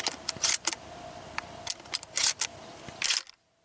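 Shells being pushed into the tube magazine of a short-barrelled pump-action 12-gauge shotgun and the action being handled: a run of sharp metallic clicks and clacks, cutting off abruptly near the end.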